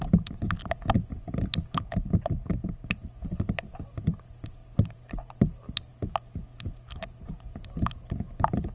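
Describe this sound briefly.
Spiky silicone sleeve handled against a foam-covered microphone: a dense, irregular run of close-up rubbing thuds and low rumble, with many sharp crackles and clicks scattered through it.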